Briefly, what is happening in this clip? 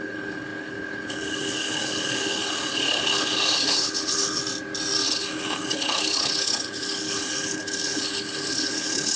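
Wood lathe running with a steady motor whine while a hand-held turning tool cuts the spinning glued-up wooden vase blank.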